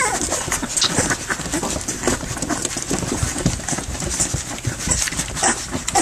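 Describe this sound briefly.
Three-week-old Standard Schnauzer puppies nursing from their standing mother.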